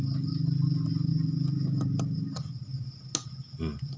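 LVDS ribbon-cable connector on an LED TV panel clicking once, sharply, about three seconds in as the cable's connector is pressed home and seats. Before it, a steady low hum runs for about three seconds, with a steady high thin tone in the background throughout.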